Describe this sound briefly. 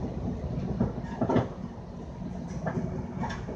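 Steady low rumble of a moving passenger train heard from inside the coach.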